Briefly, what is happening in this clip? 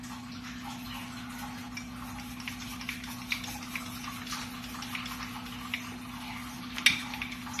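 Wooden rolling pin rolling out dough on a stone rolling board.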